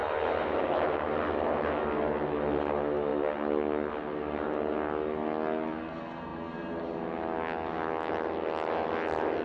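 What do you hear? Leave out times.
Pratt & Whitney R-1340 Wasp radial engines, about 600 horsepower each, on propeller airplanes flying past in trail at close to 200 mph. The engine drone rises and falls in pitch as they pass. A few sharp cracks sound in the latter half.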